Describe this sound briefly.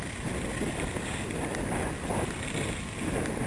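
Wind buffeting the microphone of a skier moving downhill: a steady low rumble.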